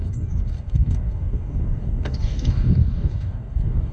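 Scattered small metallic clicks and clinks as an EGR flex pipe and its band clamp are worked into place by hand, over a steady low rumble.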